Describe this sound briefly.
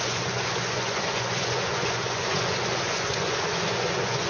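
Wind buffeting the microphone and water rushing past the hull of a moving motorboat, over a steady low engine hum.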